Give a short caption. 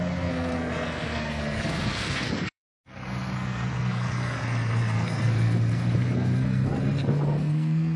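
Lamborghini engine revving and accelerating hard, its note rising and falling several times.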